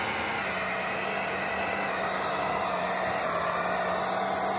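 Car engine held at high, steady revs while its driven wheels spin in a burnout, the tyres screeching without a break.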